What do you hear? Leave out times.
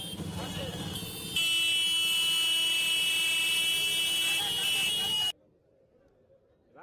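A mass of motorcycles riding together, engines running, with horns honking on and off and men shouting over them.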